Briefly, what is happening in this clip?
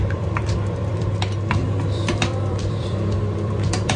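Cooking spoons knocking and clicking against a saucepan as chicken pieces are stirred in boiling water: irregular sharp clicks.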